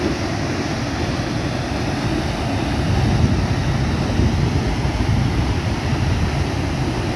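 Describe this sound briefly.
Lake water spilling over a concrete spillway crest and pouring into a narrow chute below: a steady rushing of falling, churning water. This is the lake's outflow passing through the flow-regulating outlet structure.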